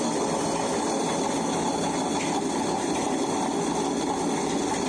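Butterfly Flora Plus 2 kg table-top wet grinder running steadily, its stone rollers turning inside the stainless steel drum.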